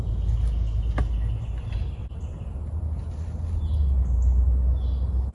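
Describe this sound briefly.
Woodland ambience: faint, scattered bird or insect chirps over a steady low rumble, with a few light clicks.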